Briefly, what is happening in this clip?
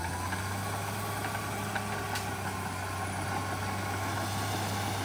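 CAT D6R XL bulldozer's diesel engine running hard as the dozer pushes through brush.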